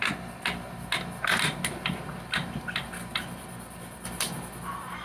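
Irregular clicks and taps of Sharpie markers being handled: caps pulled off and snapped on, markers set down on the counter and tips knocking on paper, a few clicks a second.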